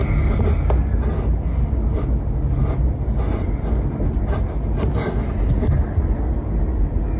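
Hands handling a SIRUI B-00K metal ball head: a quick-release plate and clamp scraping and rubbing as they are fitted and the knobs worked, with a couple of sharp clicks, about half a second in and about five and a half seconds in. A steady low rumble sits underneath.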